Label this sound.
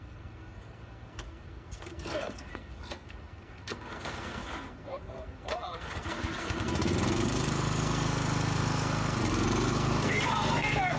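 lawn mower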